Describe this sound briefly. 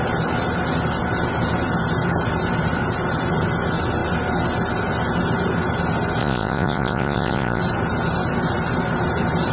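Airbrush hissing steadily as it sprays a light first coat of paint.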